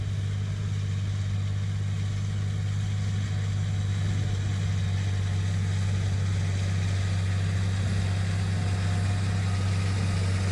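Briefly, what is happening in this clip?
John Deere 8100 tractor's six-cylinder turbo diesel engine running steadily under load while pulling an offset disc harrow, with a strong low hum.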